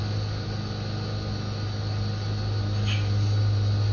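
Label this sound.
lawn mower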